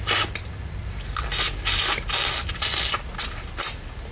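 Close-miked eating of boiled crawfish: wet slurps, sucks and crackles of shell in short irregular bursts, with one sharper, louder one near the end.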